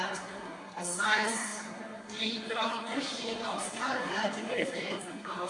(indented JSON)
{
  "title": "Parco Regionale di Porto Conte, Alghero Sassari, Italy - Neptune's Grotto",
  "date": "2005-07-07 22:05:00",
  "description": "One afternoon we took the 600 and something steps down the side of a cliff to visit Grotta di Nettuno, a beautiful but crowded cave. I hoped to get some recordings of natural reverb but instead recorded The Cave MC who walked around with a wireless mic and detailed the history.",
  "latitude": "40.56",
  "longitude": "8.16",
  "altitude": "2",
  "timezone": "Europe/Rome"
}